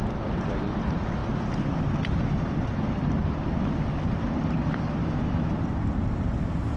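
Wind rumbling on the microphone over the wash of the sea against a rocky shore, with two faint ticks about two and five seconds in.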